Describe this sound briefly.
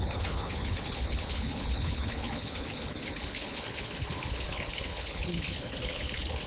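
Steady rush of water from a waterfall that is mostly frozen over, still running behind and under its ice.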